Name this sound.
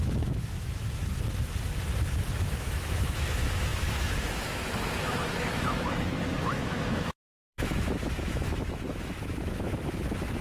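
wind noise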